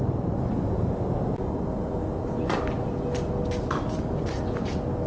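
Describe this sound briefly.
Tennis balls struck with racquets.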